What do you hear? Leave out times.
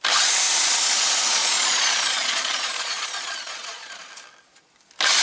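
Electric drill motor running in three runs, spinning a glass jar mounted on its chuck.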